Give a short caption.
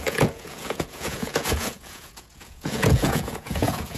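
A cardboard shipping box being cut open and unpacked by hand.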